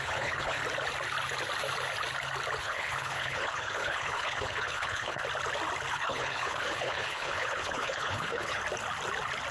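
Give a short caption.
Shallow brook trickling steadily over stones.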